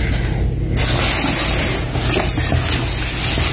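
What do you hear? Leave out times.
Cardboard box flaps being pulled open, the corrugated cardboard rubbing and scraping, with a few light knocks.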